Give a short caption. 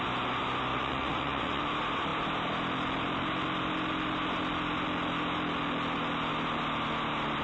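Motorcycle engine running at road speed, its pitch rising and falling as the throttle opens and closes through the bends, under heavy wind noise on the microphone. Loud, near the top of the recording level throughout.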